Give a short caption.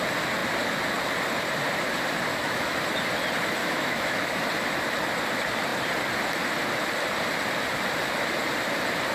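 River water rushing steadily over rocks in shallow rapids, a constant hiss with no change in level.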